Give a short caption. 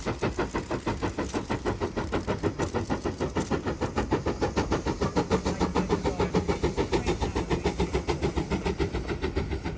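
Ivatt Class 2 2-6-0 steam locomotive working its train past, its exhaust beating in a rapid, even rhythm with clanking of the running gear and coaches.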